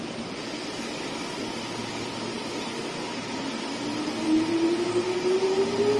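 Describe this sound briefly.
Meitetsu electric train running through the station: a steady rumble and rush of wheels on rail.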